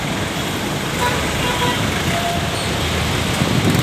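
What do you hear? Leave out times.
Busy city street traffic: a steady wash of cars, vans, motorcycles and buses passing close by, with a few short horn toots.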